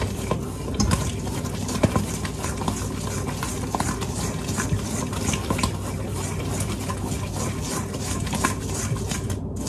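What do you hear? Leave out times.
A utensil stirring and scraping wet cookie batter of creamed butter, sugar and egg by hand in a stainless steel mixing bowl, with small irregular ticks against the metal.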